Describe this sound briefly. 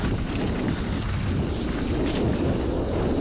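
Wind buffeting the microphone: a loud, uneven rumble.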